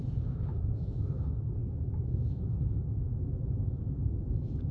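Low steady rumble of wind on the microphone, with a few faint brief swishes.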